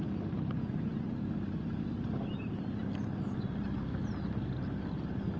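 Gravel-pit dewatering pump running with a steady low drone as it pumps water out of a newly dug pit.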